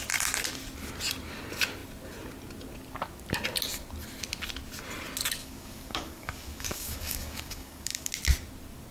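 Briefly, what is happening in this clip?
Close-miked biting, crunching and chewing of an edible treat made to look like a Gucci shoe.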